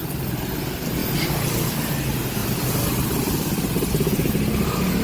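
Small motorcycle and scooter engines running in close traffic, a dense low engine hum with shifting pitch that grows a little louder in the second half as bikes pass.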